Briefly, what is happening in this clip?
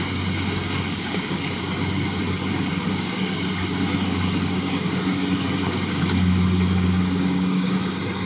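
Small rice combine harvester running as it cuts and threshes rice.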